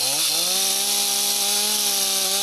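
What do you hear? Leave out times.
Stihl MS 251 C two-stroke chainsaw idling.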